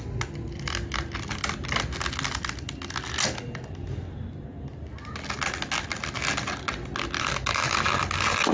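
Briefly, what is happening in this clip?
Clear plastic blister tray being flexed and worked by hand to free a metal action figure: scattered clicks and crinkles.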